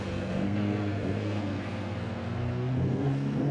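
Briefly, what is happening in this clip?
Mitsubishi Lancer Evolution's turbocharged four-cylinder engine, revved up and down over and over as the car slides on a wet skid pan.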